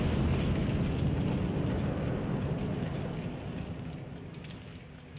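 Heavy wooden furniture crashing onto a concrete floor: a long, loud rumbling crash that slowly dies away, with a few small clatters of settling debris near the end.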